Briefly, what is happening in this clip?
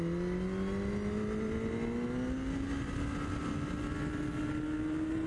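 Kawasaki ZX-10R sportbike's inline-four engine heard onboard at speed, with steady wind rush over the microphone.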